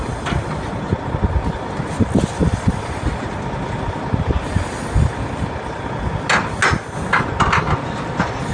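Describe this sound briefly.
Sharp metallic clanks and knocks on an aluminium extension ladder as a firefighter climbs it with a pike pole, in a few short clusters, over a steady low rumble like an engine running.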